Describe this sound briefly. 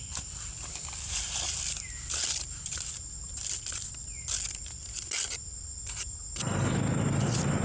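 A steady high-pitched insect drone.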